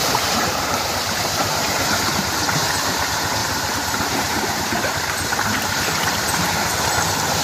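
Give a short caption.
Bullock-driven Persian wheel running, its chain of buckets steadily spilling water into the channel with a continuous splashing gurgle.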